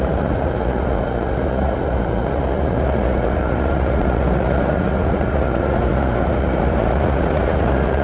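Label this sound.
motorcycle engine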